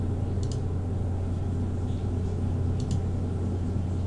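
Two computer mouse clicks, each a quick double click, one just over half a second in and another about three seconds in, over a steady low hum.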